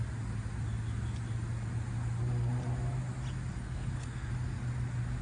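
A steady low hum of a running engine, with a brief faint murmur about halfway through.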